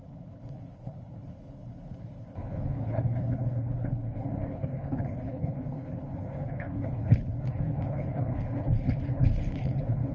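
Off-road 4x4's engine running as it drives along a rutted dirt track. It grows louder about two seconds in as the engine takes more load, then knocks and rattles from the bumps, one sharp knock about seven seconds in.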